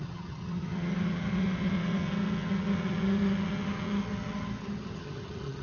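BMW E36 M3's straight-six through a Supersprint street exhaust with no catalytic converter, heard from inside the cabin. It pulls at a steady pitch under throttle with a loud exhaust drone, which swells about half a second in and eases off about five seconds in.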